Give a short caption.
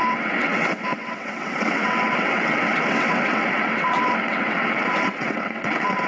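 CHU Canadian time-signal station received in AM on an Icom IC-735 HF transceiver.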